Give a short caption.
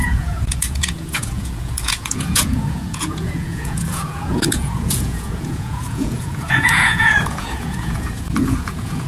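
Irregular clicks and taps of metal and plastic parts being handled as a Bosch angle grinder's gear head and screws are refitted.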